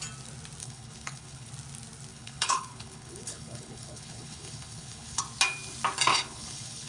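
Fried rice sizzling on a hibachi steel griddle while a metal spatula and fork scrape and clack on the steel, with a sharp clack about two and a half seconds in and a quick cluster of clacks near the end.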